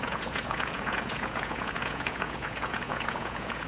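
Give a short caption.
A pot of liquid boiling hard, a steady dense bubbling crackle.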